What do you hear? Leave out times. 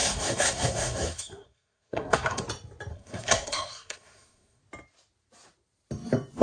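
Hacksaw cutting through a 2.5-inch stainless steel pipe bend clamped in a vise, in quick, even strokes.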